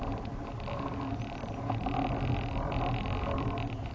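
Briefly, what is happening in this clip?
Wind rumbling on the microphone.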